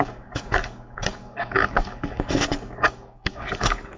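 Handling noise from a hand-held camera being moved about: irregular clicks, knocks and rubbing against the microphone, with a faint steady hum underneath.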